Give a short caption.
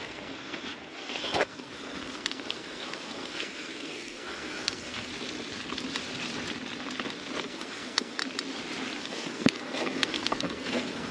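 Mountain bike riding downhill on a dirt and gravel trail: tyres crunching and crackling over the surface, with a steady stream of rattles, clicks and knocks from the bike over rough ground.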